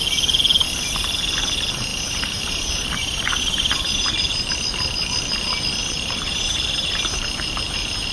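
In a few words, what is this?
insects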